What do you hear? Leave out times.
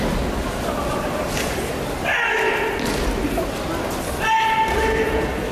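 Thuds of aikido throws and breakfalls onto tatami mats, over the echoing murmur and voices of a crowd in a large sports hall.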